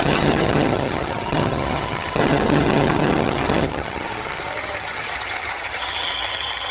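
A rapid, irregular series of sharp cracks and bangs for about four seconds, then a quieter, steady noisy hubbub with a few faint held tones.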